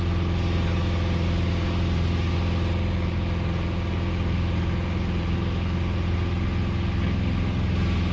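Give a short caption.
Piston engine and propeller of a small high-wing light aircraft droning steadily in flight, heard from inside the cabin.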